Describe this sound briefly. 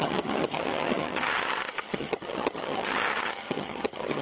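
Fireworks going off in many sharp, irregular bangs with crackling, over the voices of a crowd.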